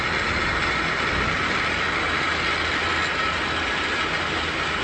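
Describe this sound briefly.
Lynton and Lynmouth Cliff Railway's water-powered funicular car running on its rails: a steady rumble with a hiss over it, no clear rhythm or sharp knocks.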